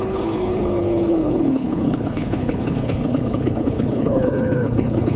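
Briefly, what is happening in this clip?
1979 Yamaha IT 250's two-stroke single-cylinder engine running under way, its revs rising and falling with the throttle and gear changes.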